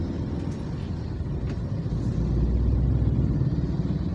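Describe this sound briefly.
Slow road traffic: a continuous low rumble of vehicle engines and tyres, with the pitch of passing engines rising and falling now and then.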